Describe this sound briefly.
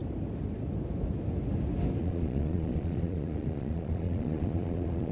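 Ocean swell washing against a rock shelf, with wind buffeting the microphone.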